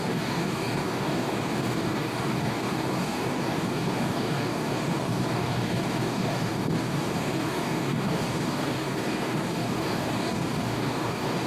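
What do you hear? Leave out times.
Steady road and engine noise of a car driving.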